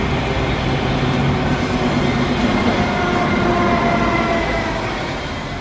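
City background noise, a steady rumble and hiss with faint humming tones like passing rail or road traffic, fading out gradually over the last few seconds.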